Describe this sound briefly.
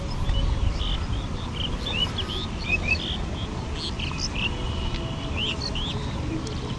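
Small birds chirping in many short, quick calls scattered throughout, over a faint low rumble of outdoor background noise.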